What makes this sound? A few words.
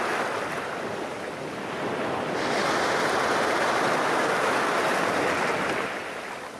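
surf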